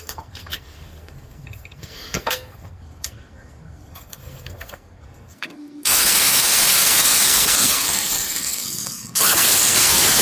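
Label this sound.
angle grinder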